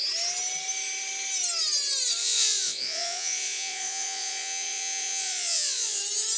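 Dremel rotary tool with a diamond-tip cutter cutting into a plastic blaster shell. Its high whine sags in pitch as the cutter bites into the plastic and climbs back as it frees up: near the start, about two and a half seconds in, and again near the end, over a steady hum.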